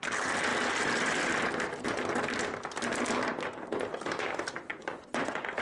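Dozens of 18650 lithium-ion cells clattering out of a plastic organizer box onto a wooden workbench: a dense rattle of hard cylinders knocking on each other, the plastic and the wood. It thins into scattered clicks, then a second short burst comes near the end.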